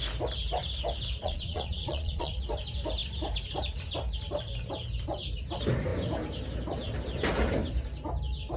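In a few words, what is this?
chicken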